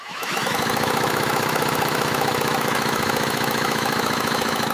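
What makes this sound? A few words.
power drill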